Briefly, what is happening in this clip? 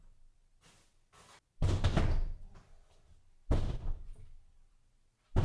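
Drywall being smashed in from behind.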